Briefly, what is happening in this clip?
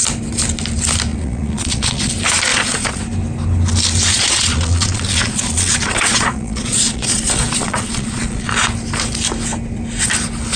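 Pages of a handmade junk journal turned one after another by hand: irregular paper rustles and swishes from mixed paper and card pages, including a crumpled kraft-paper leaf.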